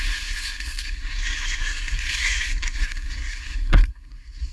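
Skis hissing and scraping over snow, with wind rumbling on the action-camera microphone. A single sharp knock comes about four seconds in, after which the hiss drops away.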